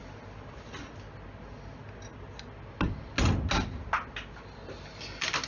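Hammer blows on metal at a bench vise, driving at the pins of a failed resin knife handle: three sharp strikes about three seconds in, then a couple more near the end.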